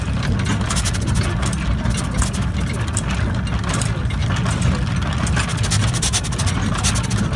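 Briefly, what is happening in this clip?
Replica Steam Elephant steam locomotive running along the track, heard from its footplate: a steady low rumble with irregular spells of sharp hiss and clatter on top.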